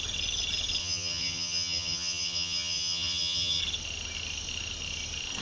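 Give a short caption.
Night insects chirping in steady, repeated pulsed trills, with faint scattered clicks and rustles from wild boar rooting and feeding close by.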